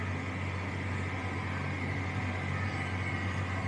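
Tractor engine running steadily under load while pulling a disc harrow, heard from inside the cab as a low, even drone with a steady high whine over it.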